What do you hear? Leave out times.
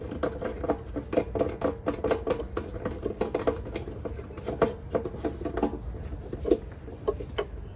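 Irregular small clicks, taps and rustles of hands working on a Yamaha YBR 125's fuel tap and hose fittings.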